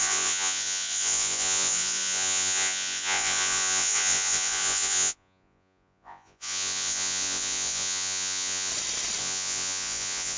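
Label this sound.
metalworking tool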